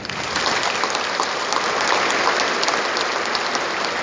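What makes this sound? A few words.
applause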